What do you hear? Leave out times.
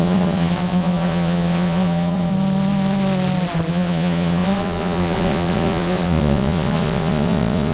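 Blade QX3 quadcopter's electric motors and propellers running in flight, heard from the GoPro mounted on it: a loud, steady hum with higher whines above it, all shifting a little up and down in pitch as the motors speed up and slow down.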